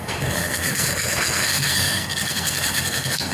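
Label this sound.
toothbrush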